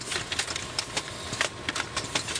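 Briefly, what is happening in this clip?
Kern 515 EasyMailer mailing machine running at its reply-envelope inserting station, with a rapid, irregular clicking and clatter.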